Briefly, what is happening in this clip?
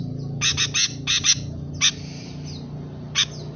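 Sooty-headed bulbul (kutilang) giving short, sharp calls in quick clusters of two to five throughout, with a few brief whistled notes between them.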